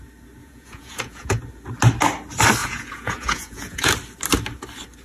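Plastic Blu-ray cases being handled: a case snapped shut and cases knocked and shifted on a wooden table. A run of sharp plastic clicks and knocks starts about half a second in, the loudest two of them coming close together and another a couple of seconds later.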